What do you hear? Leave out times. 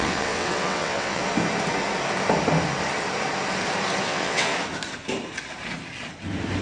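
A wooden 2x4 straightedge scraped back and forth across a wet mortar bed and its wooden form boards, screeding the raised fireplace hearth level for tile.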